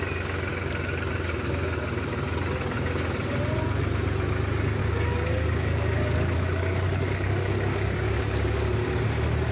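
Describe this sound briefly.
New Holland 3630 tractor's three-cylinder diesel engine running under way, heard from the driver's seat. It runs steadily, with the throttle easing off briefly a couple of times.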